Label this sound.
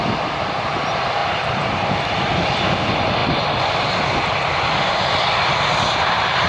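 jet airliner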